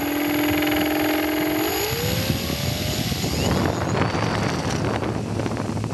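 RC airplane's motor and propeller, a steady hum that rises in pitch from about one and a half seconds in as the throttle opens for takeoff. From about three and a half seconds in, rushing wind noise on the onboard microphone takes over as the plane rolls and lifts off.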